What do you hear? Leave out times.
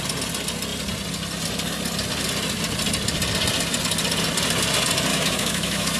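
Small petrol engine of a walk-behind reaper running steadily as it cuts millet stalks.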